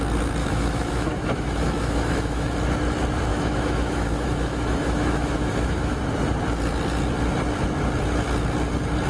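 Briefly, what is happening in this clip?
Four-cylinder diesel engine of a 1995 JCB 214S backhoe loader running steadily while the machine's outriggers and backhoe are worked and it moves off.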